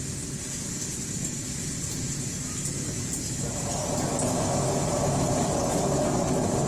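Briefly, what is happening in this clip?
Soundtrack of a screened video artwork played over a lecture hall's speakers: a steady rushing noise with a high hiss.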